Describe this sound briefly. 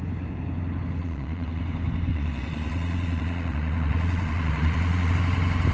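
Ford dually pickup's 7.3 Powerstroke turbo-diesel V8 running as the truck pushes snow with its plow, growing steadily louder as it approaches.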